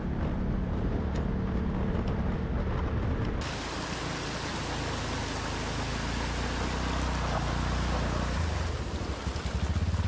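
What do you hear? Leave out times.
Motorbike and scooter engines running on a rough gravel road, with heavy wind and road noise over a low rumble.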